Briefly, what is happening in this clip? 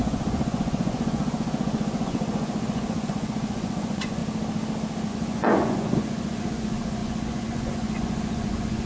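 Engine idling steadily with a low, even hum.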